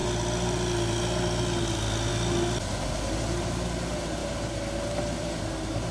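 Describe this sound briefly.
Kubota M6040S tractor's diesel engine running steadily under load while it works a rotary tiller through paddy mud.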